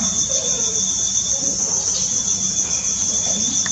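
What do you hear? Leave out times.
Night insects, chirping crickets, keep up a steady high trill.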